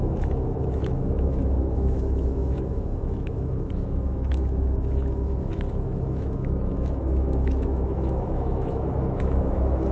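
Low wind rumble on the microphone with scattered crunching footsteps on gritty, wet asphalt, the clicks coming irregularly.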